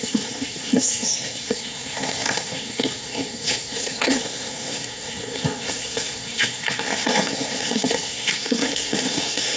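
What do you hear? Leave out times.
Irregular sharp knocks, snaps and rustles of wood and brush being handled and worked by hand, over a faint steady high drone of insects.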